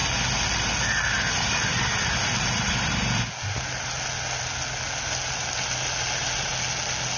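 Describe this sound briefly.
Masala paste frying in oil in an aluminium kadhai over a wood-fired clay chulha, giving a steady sizzling hiss.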